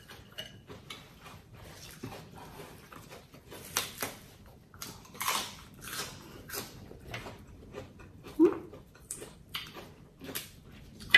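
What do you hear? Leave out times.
Close-up eating sounds from a bowl of pho noodle soup: irregular slurps and chewing.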